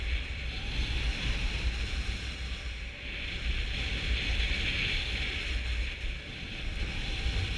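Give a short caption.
Wind buffeting an action camera's microphone during a ski descent, heard as a deep rumble, over the hiss of skis running on groomed snow.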